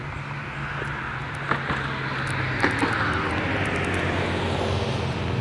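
Outdoor traffic: a vehicle passing, its noise swelling to a peak about halfway through and then fading, over a steady low hum. A louder low rumble comes in near the end, and there are a few light clicks.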